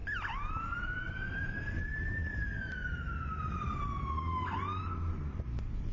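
A siren-like wailing tone that dips sharply, rises, then slowly falls in pitch, with a second quick swoop about four and a half seconds in, over a steady low rumble.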